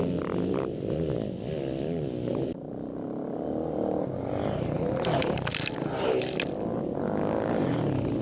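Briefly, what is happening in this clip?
Motocross dirt bikes racing past at close range, several engines revving and fading.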